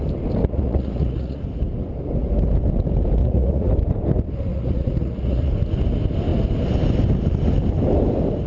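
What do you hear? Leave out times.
Wind rushing over the microphone during paraglider flight: a loud, low rumbling noise that swells and eases in gusts.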